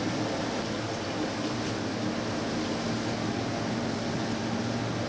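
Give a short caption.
Steady roar of a commercial gas wok range running, the burner flame and its blower heating oil in a wok, with a low hum under the noise.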